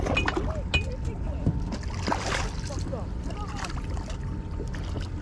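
A hooked kingfish being brought alongside a small boat: water splashing at the hull, with a louder splash about two seconds in, over a steady low rumble of wind and water, with scattered knocks.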